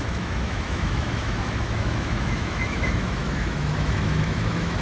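Steady background noise of city traffic, a low even rumble with no distinct events, and a faint engine hum joining about four seconds in.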